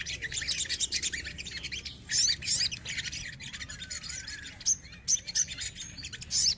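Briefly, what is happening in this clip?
Small songbirds of the sunbird family singing.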